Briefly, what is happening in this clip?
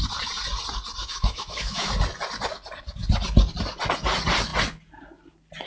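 Kitchen towel scrubbing old thermal paste off a laptop heatsink's metal cold plate.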